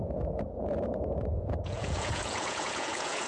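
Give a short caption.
Rocky mountain stream heard through a phone microphone held underwater: a muffled low rush with scattered clicks.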